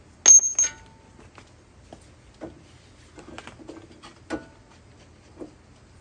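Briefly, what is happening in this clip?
Scattered metallic clinks, knocks and rattles of hands and tools working on a car's front strut and suspension.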